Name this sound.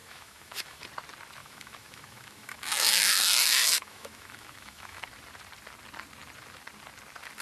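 ripping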